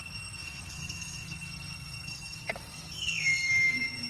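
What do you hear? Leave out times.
Forest ambience: a steady high insect drone throughout.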